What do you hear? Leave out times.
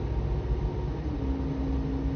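A GO Transit bus heard from inside while cruising on the highway: a steady engine and road rumble.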